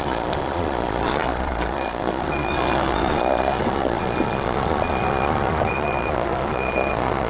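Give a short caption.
Hidromek backhoe loader's diesel engine running under load as its front bucket pushes fill into a trench, with a few knocks from the bucket.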